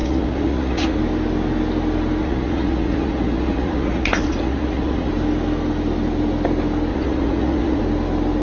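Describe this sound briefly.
Steady low machine hum.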